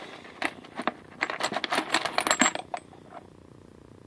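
Metal lathe tool bits clinking and rattling against one another as hands sort through a box of them; the clinks stop about three seconds in.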